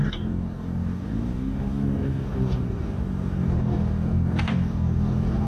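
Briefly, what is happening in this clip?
UTV engine revving up and down over and over, its pitch rising and falling, with a few short rushes of noise along the way.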